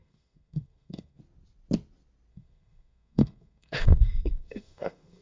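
Hands handling trading cards on a tabletop: several light taps and clicks as cards are set down, then a single loud, deep thump about three and a half seconds in.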